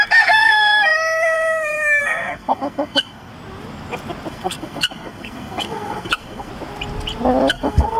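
A rooster crows once at the start, a single call of about two seconds that steps down in pitch. Then the flock of chickens clucks softly while feeding, with a few sharp taps in between.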